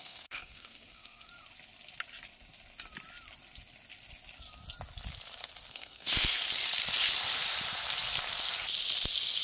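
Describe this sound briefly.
Fish frying in hot oil in an iron kadai, a steady sizzle.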